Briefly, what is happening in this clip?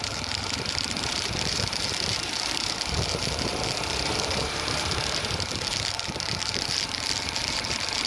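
Motorcycle engine running at low speed while the bike is ridden over a rough dirt trail.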